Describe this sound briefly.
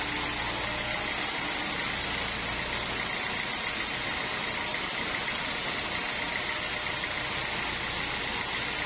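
Sawmill band saw running steadily and ripping a large mahogany timber lengthwise.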